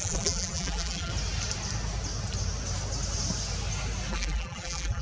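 Forest ambience: a steady high-pitched insect drone over a low rumble, with a few faint clicks.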